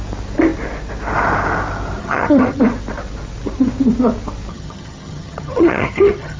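A young child's wordless whimpering cries, in short broken bursts, over a steady low hum.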